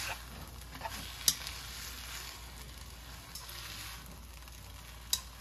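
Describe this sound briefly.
Instant spicy jjajang noodles in their sauce sizzling in a nonstick wok as they are stirred and tossed with metal tongs, a steady frying hiss.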